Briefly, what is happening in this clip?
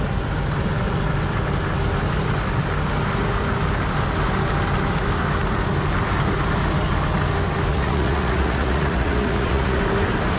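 Ploeger EPD 530 self-propelled pea harvester running, its engine and machinery giving a loud, even drone with a steady whine through it.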